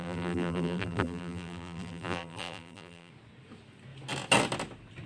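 A pull-out pharmacy drawer opening with a click, then cardboard medicine boxes rustling and shifting inside it, with a few louder knocks about four and a half seconds in.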